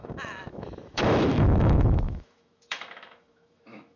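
A loud explosion boom, about a second long, that cuts off abruptly; a shorter, fainter burst follows.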